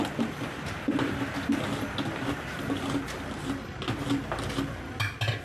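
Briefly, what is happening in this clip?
Large thin-metal tin of cooking ghee tipped and knocked against the rim of a big steel cooking pot. Irregular clanks and taps of the can and its cut lid over steady background noise.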